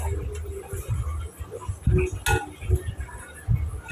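A few faint, sharp clicks and taps from a small circuit board and its wires being handled and fitted inside an open power mixer's metal case. The clearest click comes about two and a half seconds in, another near the end.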